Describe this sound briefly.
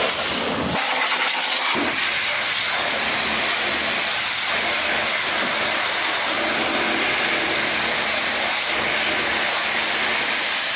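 High-pressure washer jet hissing steadily as it blasts water against a truck's steel bumper, fuel tank and tyre. The spray's tone changes a few times as it moves between surfaces.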